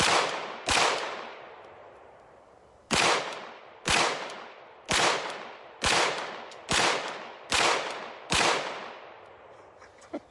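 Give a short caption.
Short-barrelled 9mm CZ Scorpion pistol firing about twenty-two single shots in semi-automatic.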